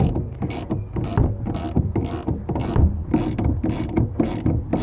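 Ratchet spanner on the rear strut's top-mount nut, clicking back and forth in repeated strokes, about three a second. The nut is coming undone rather than spinning with the shaft.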